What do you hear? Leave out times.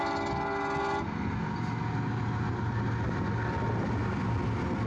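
BNSF diesel locomotives' multi-note air horn sounds a long blast, a short one and another long one, the signal for the grade crossing ahead.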